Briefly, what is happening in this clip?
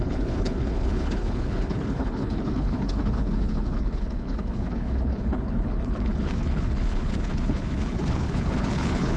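Automatic car wash heard from inside the car: water and soap spraying and drumming on the windshield and roof over a steady low rumble.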